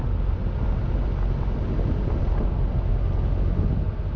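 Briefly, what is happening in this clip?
2.7-litre twin-plug air-cooled flat-six of a 1972 Porsche 914-6 running steadily while the car cruises, heard from the open cockpit with wind buffeting the microphone.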